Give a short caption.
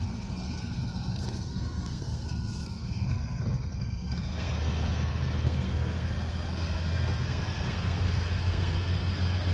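The supercharged straight-six engine of a 1938 Graham Sharknose running under way, heard from inside the cabin.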